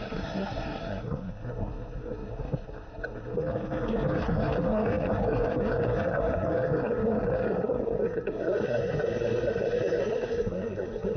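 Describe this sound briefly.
Scuba diver's regulator breathing heard underwater: a hissing inhale through the demand valve alternating with a louder, rumbling rush of exhaled bubbles.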